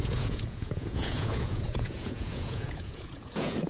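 Slush scoop scraping and swishing ice chips and slush out of a freshly augered ice-fishing hole, with wind rumbling on the microphone. A brief louder rustle and clatter near the end as a snow-covered plastic case is handled.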